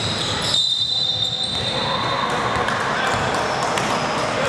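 Basketball game sounds on a hardwood court in an echoing gym: the ball bouncing, with players' voices and a high steady squeal-like tone in the first second and a half.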